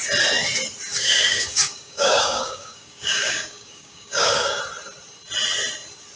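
A man breathing hard, a quick, audible breath about once a second, as he catches his breath between sets of bodyweight exercises.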